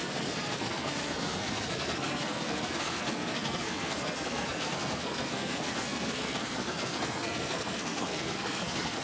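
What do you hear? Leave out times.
Waterfall: a steady, even rush of falling water that holds the same level throughout.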